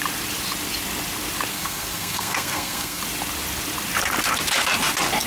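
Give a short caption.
Soldering iron touching and dragging along the fine-pitch pins of a surface-mount IC through liquid flux, the flux sizzling and spitting in short crackles.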